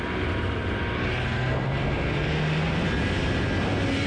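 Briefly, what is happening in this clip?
A 1989 Ski-Doo Enticer 340 snowmobile's two-stroke engine running under load in deep powder, its pitch rising and falling again and again as the throttle is worked.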